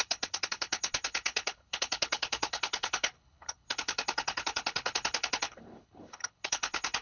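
Medium-weight hammer rapidly tapping a big socket to drive a Small Block Chevy's lower timing gear onto the crankshaft snout, in four quick runs of about ten taps a second. The taps go from a dead, dull sound to a sharp ping as the gear bottoms out on the crank, the sign it is fully seated.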